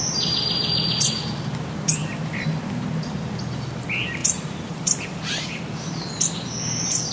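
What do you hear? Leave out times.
Small birds chirping.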